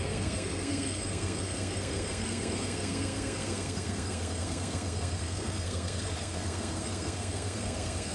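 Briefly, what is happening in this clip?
Diesel train rumbling steadily under the rush of a large waterfall.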